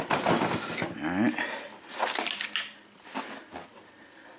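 Handling noises: a few sharp clicks and knocks at the start, a short scraping rustle a little past two seconds in, then faint ticks.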